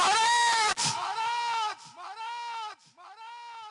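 A voice chanting one long drawn-out syllable, loud and rising then falling in pitch. It comes back in repeats about once a second, each fainter than the last, like an echo.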